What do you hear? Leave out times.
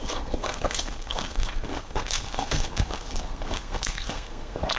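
Chewing and crunching of a crusty, sesame-coated fried bun with a dark bean-paste filling: a steady run of small crunches and mouth clicks.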